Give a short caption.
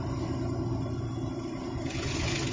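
Steady low road-and-engine rumble of a vehicle driving at highway speed, heard from inside the cabin.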